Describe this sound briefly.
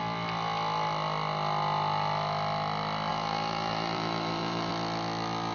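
FoodSaver vacuum sealer's pump motor running steadily as it draws the air out of a sealer bag.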